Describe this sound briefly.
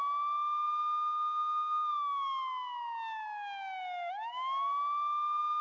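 Police siren sounding a continuous wail.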